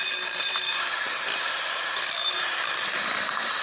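Electric hand mixer whipping egg whites and sugar into meringue in a glass bowl: the motor runs with a steady high whine over the churning of the beaters, with a few light clicks.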